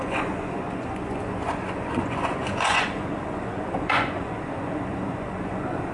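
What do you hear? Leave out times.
Hands handling cut grilled sandwich halves.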